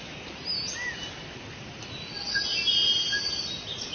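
Forest ambience of assorted bird calls, short chirps and whistles over a steady hiss, loudest about three seconds in.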